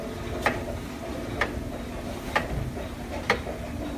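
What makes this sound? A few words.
grandfather clock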